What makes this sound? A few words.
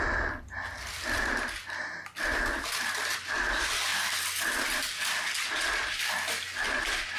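panting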